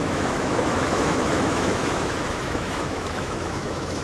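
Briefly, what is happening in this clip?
Steady rush of surf washing on the beach, mixed with wind.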